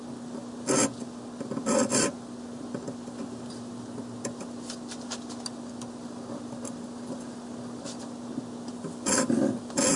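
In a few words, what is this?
knife sharpener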